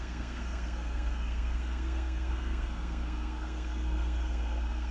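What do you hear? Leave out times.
Kawasaki JS550 stand-up jet ski's two-stroke twin engine running steadily underway.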